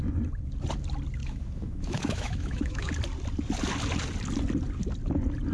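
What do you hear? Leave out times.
Water splashing and sloshing against a bass boat's hull as a smallmouth bass is released by hand over the side.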